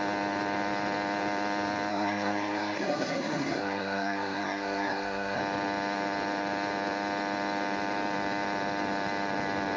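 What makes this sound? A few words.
bicycle engine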